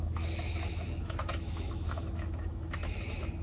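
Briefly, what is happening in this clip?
Brake booster diaphragm and plate being handled and fitted together by hand: several short spells of soft rubbing and a few light clicks, over a faint steady low hum.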